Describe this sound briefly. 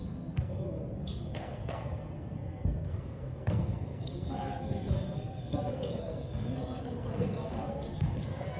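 Volleyball being played in a large echoing hall: a string of sharp, irregular slaps and thuds of the ball being served, hit and bounced, with players' voices calling out between them.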